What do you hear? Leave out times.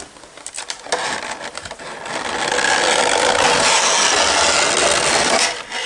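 Clear plastic tray being pulled out of a cardboard box by gloved hands. A few light handling clicks.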